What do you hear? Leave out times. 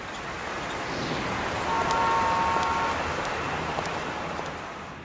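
Street traffic: a vehicle passing.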